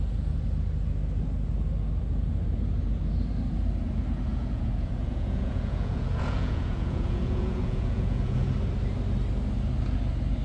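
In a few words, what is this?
car engine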